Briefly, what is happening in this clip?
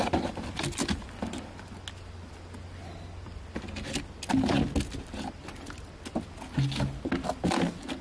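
A yearling Quarter Horse's hooves knocking and thudding on logs and dirt as it steps over a log pile, in irregular knocks.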